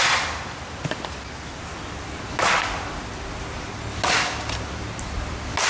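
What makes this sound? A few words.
chopping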